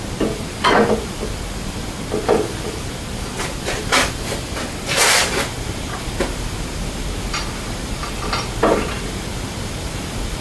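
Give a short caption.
Aluminium extrusions with steel linear rails and bearing blocks being handled and fitted onto a CNC router's gantry side plates: irregular metal knocks, clinks and clicks, some with a short ring.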